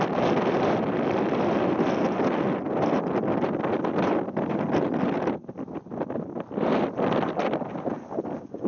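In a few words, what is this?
wind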